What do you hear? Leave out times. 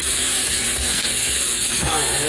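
Sliced sausage sizzling on a hot electric griddle, a steady hiss, with a few light clicks of a spatula against the griddle plate as the slices are turned.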